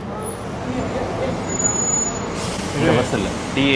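A city bus pulling in close by, its engine and tyre noise swelling over the first few seconds. Voices come in near the end.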